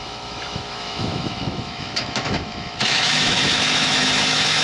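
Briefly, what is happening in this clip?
Wind gusting across the microphone, a heavy rumble that rises and falls, with a faint steady mechanical hum beneath.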